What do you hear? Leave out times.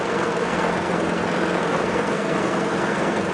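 Snapper snowblower's Tecumseh Snow King single-cylinder four-stroke engine running steadily. It is on a test run to check that an oil leak around a bolt, sealed with gasket maker, no longer drips.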